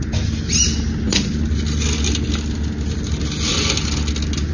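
Crackling and rustling from an outdoor wood cooking fire under a pot, with one sharp crack about a second in.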